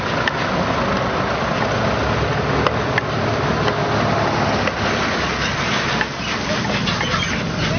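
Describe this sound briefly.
Steady traffic noise on a busy street, with vehicle engines running. Scattered short knocks come from a wooden pestle in a wooden mortar as herbs are pounded.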